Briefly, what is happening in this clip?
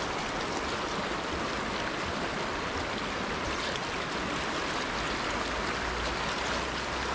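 Fast river current rushing and splashing close by, a steady wash of water noise.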